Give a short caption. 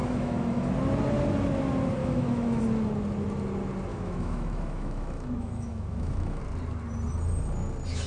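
Volvo B7TL double-decker bus under way: its six-cylinder diesel running with a loud, vacuum-cleaner-like whine from the engine cooling fan. The whine holds a steady pitch.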